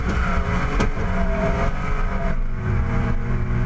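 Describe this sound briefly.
Car engine revving hard, rising and falling, as the car spins its tyres through donuts.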